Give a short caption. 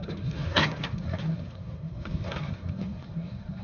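Split firewood being pushed into the firebox of a small wood-burning stove and the stove's metal door being shut: wooden knocks and clicks against the metal.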